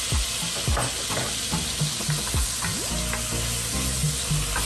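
Pork riblet pieces frying in hot oil in a cast-iron Dutch oven, a steady sizzle with a few short knocks scattered through it as the meat is turned.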